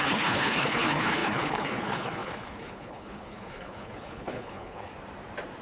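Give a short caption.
Model freight train of Hornby HAA hopper wagons running on the layout track: a steady rolling hiss of wheels on rails.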